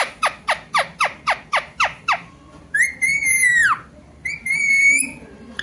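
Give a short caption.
Rose-ringed parakeet calling.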